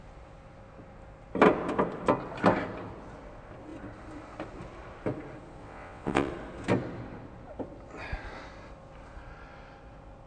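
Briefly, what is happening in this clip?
Metal knocks and clunks as a steel sway bar is worked into place through the front wheel well of a Mustang.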